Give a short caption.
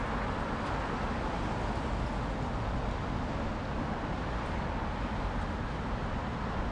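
Steady city street ambience dominated by the continuous hum of road traffic, an even, unbroken noise with no distinct events standing out.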